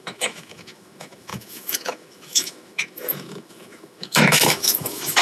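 Plastic snap clips of a laptop's bottom cover being pried loose with a thin plastic pry tool: faint scraping ticks, then a crackling burst of releasing clips about four seconds in and a single sharp snap near the end.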